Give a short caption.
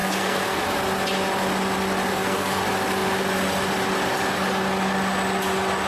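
Caramel popcorn coating kettle running: its electric motor gives a steady hum with a low tone, over a rustling hiss as the batch of coated popcorn tips out of the tilted kettle onto the tray.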